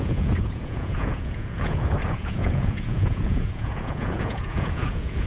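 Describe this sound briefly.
Wind buffeting the microphone of a camera riding on a moving bicycle: a steady low rumble.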